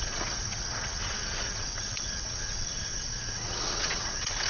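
Insects trilling steadily in a high, even band, with a couple of faint sharp clicks, the clearest one near the end.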